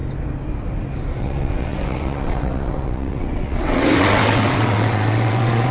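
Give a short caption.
Suzuki Jimny driving off-road over gravel and rocks: its engine running, with two louder spells of engine and tyre noise as it passes.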